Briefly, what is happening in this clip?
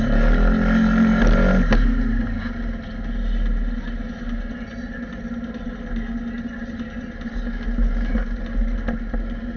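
Motorcycle engines idling.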